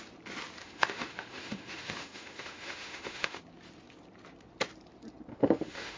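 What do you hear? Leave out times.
Bubble wrap crinkling and crackling as it is cut with a pocket knife and pulled off a small cardboard box, in an irregular run of crackles and clicks.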